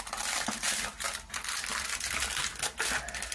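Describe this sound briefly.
Clear plastic blister packaging crinkling and crackling as it is handled and pulled open.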